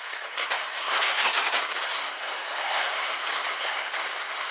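Slow-moving freight train of box wagons behind a Class 66 diesel locomotive: a steady rushing noise, with a burst of rapid crackling clicks about a second in.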